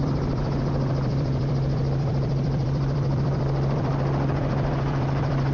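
Helicopter running steadily, a constant engine hum with fast rotor flutter.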